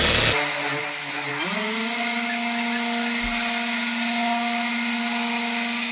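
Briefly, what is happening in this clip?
Orbital car polisher with a foam pad run at a set speed (speed 4) on car paint.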